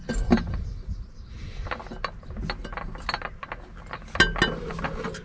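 Irregular metal clicks and clinks as a steel filter canister is handled and seated and its top fitting is turned down by hand, with a short metallic ring from one knock about two thirds of the way through.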